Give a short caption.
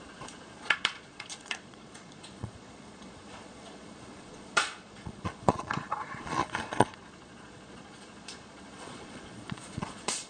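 Scattered clicks and knocks of a compression-gauge hose being threaded into a spark-plug hole.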